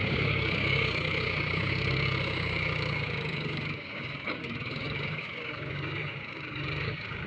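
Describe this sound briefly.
John Deere tractor's diesel engine running steadily while it works its front loader, driving the bucket into a sand pile to scoop a load.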